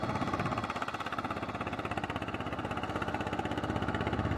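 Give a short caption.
Single-cylinder diesel engine of a two-wheel tractor chugging steadily under load as its steel cage wheels churn through a flooded rice paddy.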